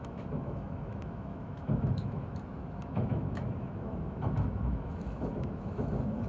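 Inside an E7-series Shinkansen train pulling out of a station: a steady low rumble of the running train with irregular knocks and clicks from the wheels on the track.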